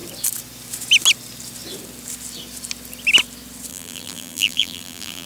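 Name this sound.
duckling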